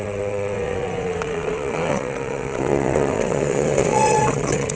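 Dirt bike engine running as it is ridden, its pitch sliding slowly down over the first couple of seconds, then rising and wavering again.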